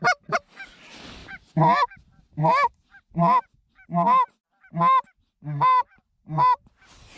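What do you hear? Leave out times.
Loud goose honking.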